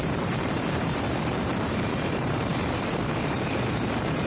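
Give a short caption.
Motorcycle cruising at highway speed: a steady, loud rush of wind and engine noise.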